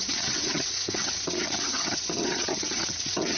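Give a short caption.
Pork frying and sizzling in a pan, stirred with a utensil that scrapes and knocks against the pan now and then.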